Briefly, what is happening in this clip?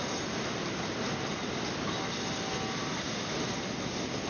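Steady roar of ocean surf, with heavy waves breaking and white water rushing.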